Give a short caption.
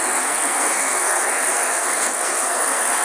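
Steady rain falling, an even, unbroken hiss with a strong high-pitched layer on top.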